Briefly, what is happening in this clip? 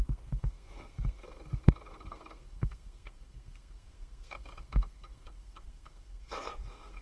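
Radio-controlled scale crawler truck climbing a steep board ramp: irregular knocks and thumps of its tyres and chassis on the board, over a faint electric motor whine.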